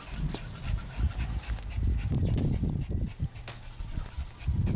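Toy poodle's sounds close by, with scattered sharp clicks and an uneven low rumble of movement; the rumble is loudest about two and a half seconds in and again near the end.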